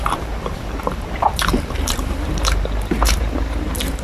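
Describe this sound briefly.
A person chewing and biting into a piece of boiled pork hock held in the hand, close to the microphone: irregular small clicks and crunches.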